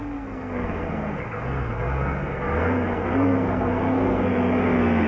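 Bedford KM lorry's six-cylinder diesel engine running as the truck creeps forward, growing louder; its pitch falls, rises again about three seconds in, then slowly sinks toward the end.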